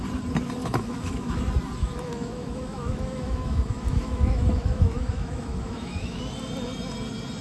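Honeybees buzzing around an open hive in a steady hum, with a couple of light knocks from the hive frames being handled about half a second and a second in. A higher, steady whine joins about six seconds in.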